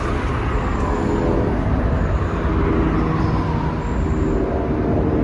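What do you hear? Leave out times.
Steady low rumble of traffic on the bridge overhead.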